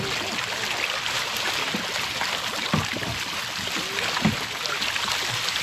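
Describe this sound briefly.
Steady splashing and fizzing of water as a dense school of small sardines (tamban) thrashes at the surface inside a tightened fishing net, with a few dull low thumps.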